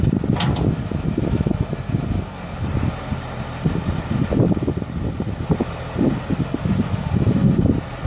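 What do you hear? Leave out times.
International 5088 tractor's six-cylinder diesel engine running while its front loader is raised, heard under a gusty rumble of wind buffeting the microphone.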